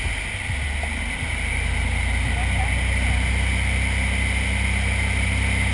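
Steady engine and propeller drone of a small single-engine jump plane, heard from inside the cabin in flight. A sharp click and brief dropout come right at the start.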